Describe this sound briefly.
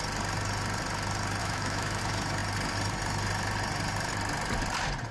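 A steady droning rumble with a low hum slowly grows louder.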